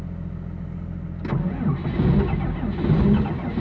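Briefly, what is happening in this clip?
Cummins diesel of a Timberjack 450 grapple skidder on a cold start, running unevenly.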